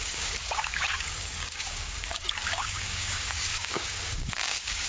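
Wading through shallow muddy water among reeds: water sloshing around the legs over a heavy low rumble on the microphone, briefly louder about four and a half seconds in.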